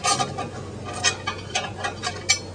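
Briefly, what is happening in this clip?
Irregular metallic clicks and clinks of a wrench working bolts loose on the steel clamp of a solar tracker mount, over a low steady hum.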